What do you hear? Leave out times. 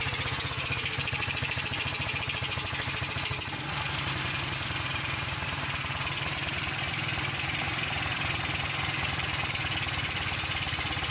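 Single-cylinder four-stroke GY6 scooter engine on its electric starter: two short starting attempts.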